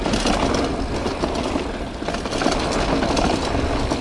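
Mountain bike rolling along a packed dirt trail: a steady rumble of the tyres on the ground, with a busy rattle of small clicks from the bike.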